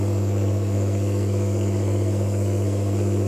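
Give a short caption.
Vibrating tray shaking a layer of pink and white stone grit, giving a loud, steady low buzz with a row of overtones.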